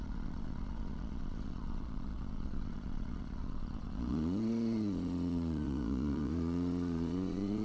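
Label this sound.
motorcycle engine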